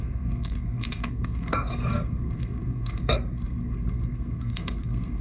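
Silicone spatula mashing and smearing softened butter in a glass mixing bowl: soft squishing with scattered clicks and scrapes of the spatula against the glass.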